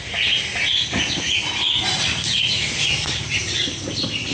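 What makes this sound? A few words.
birds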